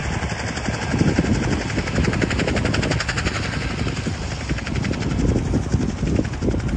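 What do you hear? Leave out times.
Wind buffeting the microphone with an uneven low rumble, over a steady fast pulsing buzz in the background.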